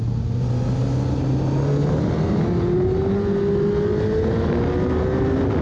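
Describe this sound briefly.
Suzuki sport bike engine running hard, heard from a camera mounted on the bike, under dense wind rush. The engine note climbs in pitch again and again as the bike accelerates.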